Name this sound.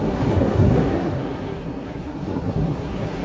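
rushing noise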